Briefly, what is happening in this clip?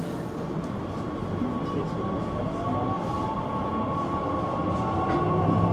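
Electric S-Bahn train accelerating.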